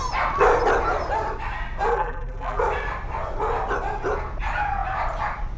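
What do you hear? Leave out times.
Several kennelled dogs barking and yapping, the calls short and overlapping.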